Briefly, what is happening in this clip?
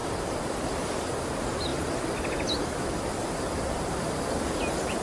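Steady wind blowing across an open grass field, with small birds chirping now and then above it.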